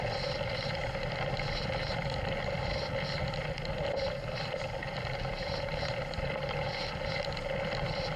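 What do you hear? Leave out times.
Mountain bike rolling over a gravel track, heard from a camera mounted on the bike: a steady rumble and rattle of tyres on loose gravel.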